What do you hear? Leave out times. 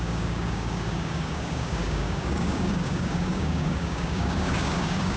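Cruise boat's engine running steadily, with sea water sloshing and splashing around the hull.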